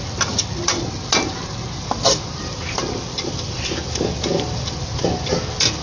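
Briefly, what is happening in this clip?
Metal spatula scraping and clanking against a metal wok while stir-frying meat and vegetables, over a steady sizzle.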